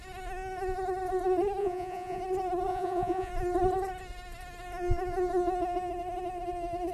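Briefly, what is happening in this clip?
Mosquito in flight: a steady, high-pitched wingbeat whine with many overtones, wavering slightly in pitch and loudness.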